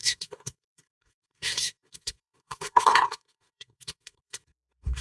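A Doberman sniffing in short, quick bursts with its nose in a blanket, searching for a hidden scent article, with soft fabric rustles and small clicks. A low thump comes near the end.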